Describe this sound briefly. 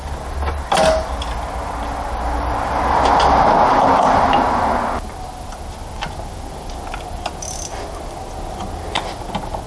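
Scattered clicks and rattles of parts and tools being handled at the car's cowl.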